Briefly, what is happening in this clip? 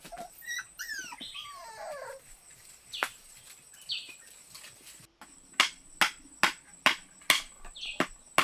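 Small birds chirping in short repeated calls over a steady high insect whine.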